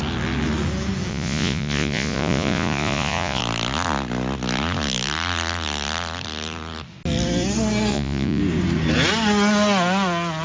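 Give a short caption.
Dirt bike engines revving hard and shifting as the bikes accelerate and corner past on a motocross track, in a run of short clips; the engine pitch climbs and falls over and over.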